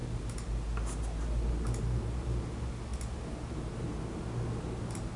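Computer mouse clicking a few times as plugin menus are navigated: about five faint, scattered clicks over a low steady hum.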